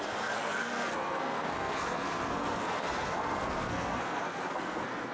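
Steady road-traffic noise from passing cars.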